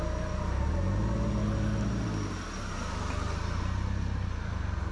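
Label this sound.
car engine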